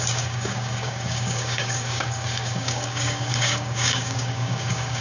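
Light taps and scuffs of an ink blending tool dabbed on an ink pad and rubbed along the edges of card stock, with the rustle of cards being handled, distressing the card edges with ink.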